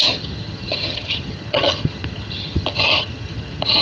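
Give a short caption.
Small kitchen knife chopping boiled chicken livers on a wooden cutting board: about a dozen short cutting and scraping strokes at an uneven pace, with a sharp tap now and then as the blade meets the board.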